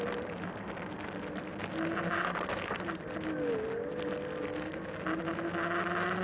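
Electric bike's motor whining while riding, its pitch dipping and rising with speed, over wind and tyre noise. A sharp click comes about two seconds in.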